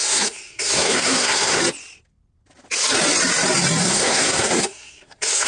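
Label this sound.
power tool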